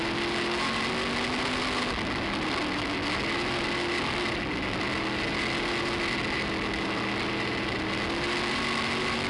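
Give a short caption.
Midwest Modified dirt-track race car's V8 engine at racing speed, heard loud from inside the car.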